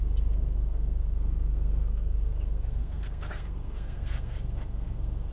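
Low steady hum of a car idling, heard inside the cabin. Over it come soft chewing and mouth noises from eating a bite of sandwich, strongest about three to four and a half seconds in.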